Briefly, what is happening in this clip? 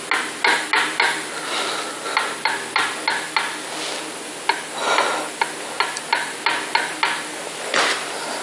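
Nissan R200 open differential (4.36 ratio) with its ring gear turned slowly by hand.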